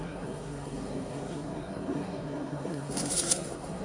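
Kitchen shears being picked up and handled, a brief cluster of sharp metallic clicks about three seconds in, over a steady low background hum.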